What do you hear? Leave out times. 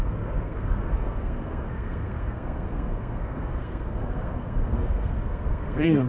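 Wind buffeting the microphone: a steady, fairly loud low rumble that flickers with the gusts, with no voices.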